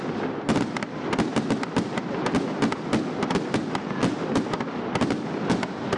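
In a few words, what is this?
fireworks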